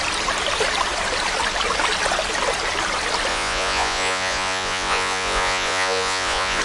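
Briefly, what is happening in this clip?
Shallow stream of clear water running over a pebble bed: a steady, even trickling with fine flickering splashes.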